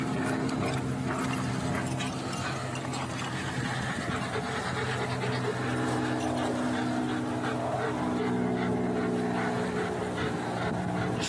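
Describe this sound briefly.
Dogs panting and breathing hard during rough play-fighting.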